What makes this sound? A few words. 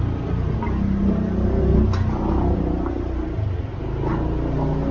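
scooter engine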